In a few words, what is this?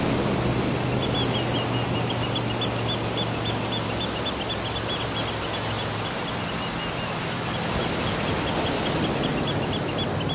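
water splashing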